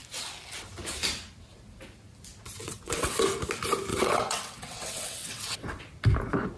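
Small foam beads poured from a plastic bottle into a glass dish of slime, pattering and rustling in two pours, with the clicks of the plastic bottle being handled. A dull knock near the end.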